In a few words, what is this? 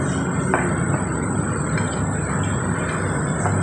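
room tone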